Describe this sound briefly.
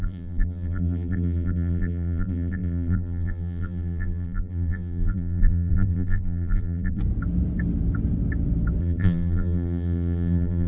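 Low, steady engine and tyre rumble heard from inside a moving car.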